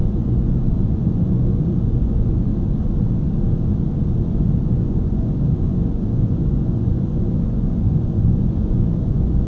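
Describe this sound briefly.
Steady low rumble of room background noise, unchanging throughout, with no distinct events.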